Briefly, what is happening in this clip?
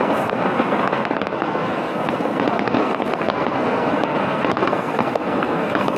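Aerial firework shells bursting in quick succession: many sharp cracks over a steady, dense crackle.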